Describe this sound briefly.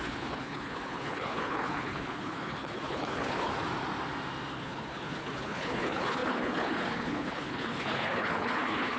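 Road traffic: vehicles passing one after another, each a swelling and fading rush of tyre and engine noise.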